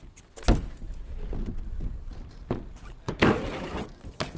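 BMX bike riding on a concrete skatepark: tyres rolling over a low rumble, with a hard knock about a second in and more knocks later. Toward the end a rasping scrape sounds as the bike grinds along a metal rail, followed by a couple of knocks.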